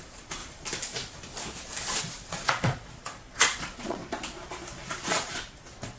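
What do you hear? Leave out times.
2019-20 Upper Deck MVP hockey card boxes and foil packs handled and opened by hand: irregular crinkling and rustling of packaging with light taps of cardboard.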